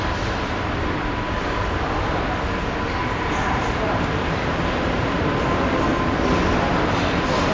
Unterbilk, Düsseldorf, Deutschland - Düsseldorf. Stadttor, elevators
Inside the Stadttor building. A huge and high glas architecture with an open centre. The sounds of elevators moving up and down in the open construction.
This recording is part of the intermedia sound art exhibition project - sonic states
soundmap nrw -topographic field recordings, social ambiences and art places